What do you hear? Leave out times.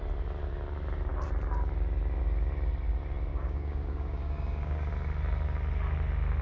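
Thornycroft Antar Mk3's Rolls-Royce 16.2-litre supercharged eight-cylinder diesel idling steadily, with a deep low hum.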